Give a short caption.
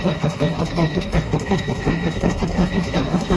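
150 Case steam traction engine pulling a 44-bottom plow, its exhaust chuffing in a rapid, steady beat.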